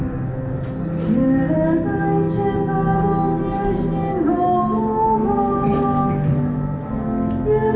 Franciscans chruch, Przemyśl, Poland - (75 BI) Prayers
Binaural recording of prayers at the door of Franciscan's Church entrance during a sermon on the first of Catholic Christmas.
Recorded with Soundman OKM on Sony PCM D-100